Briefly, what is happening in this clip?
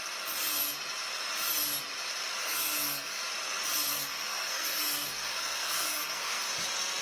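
A corded handheld power tool abrading a fibreglass boat-cabin ceiling, stripping the old lining down to bare fibreglass.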